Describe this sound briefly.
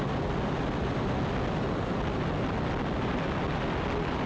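Unlimited hydroplane's Lycoming T55 turbine engine running steadily and loudly, heard from on board the boat as a dense, unbroken rush of engine, wind and water noise with a faint high whine over it.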